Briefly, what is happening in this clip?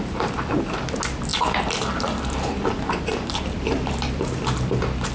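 Close-miked eating: a person chewing spicy smashed fried chicken and hand-fed rice, with a steady run of irregular wet clicks and lip smacks.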